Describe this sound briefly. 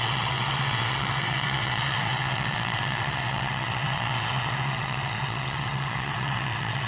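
Combine harvester running steadily while cutting rice, a continuous low engine drone with no change in pace.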